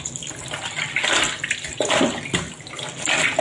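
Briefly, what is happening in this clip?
Tap water running into a stainless steel sink while a dish cloth is rinsed and squeezed under the stream, with irregular splashing and sloshing.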